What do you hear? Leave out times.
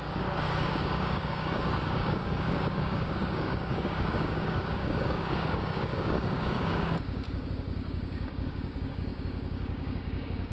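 Can-Am Maverick Sport side-by-side's V-twin engine running steadily while driving a dirt trail.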